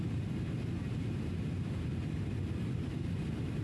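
Steady low rumble of an airliner heard from inside the passenger cabin, engine and airflow noise, as the plane descends on its approach to land.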